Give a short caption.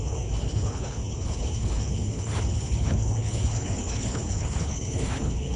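Insects chirping steadily, with a continuous high-pitched trill, over a low rumble.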